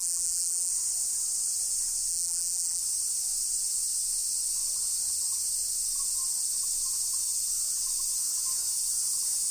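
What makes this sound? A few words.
cicada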